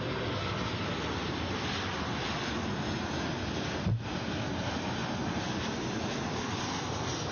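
Jet engines of a US Air Force C-40, a Boeing 737-based airliner, making a steady rush as the plane lands and rolls down the runway. A brief low thump about three and a half seconds in.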